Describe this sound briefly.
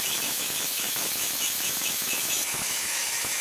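Handheld angle grinder running with its disc grinding the rusted steel blade of a grub hoe: a loud, continuous, high-pitched grinding over the motor's steady whine.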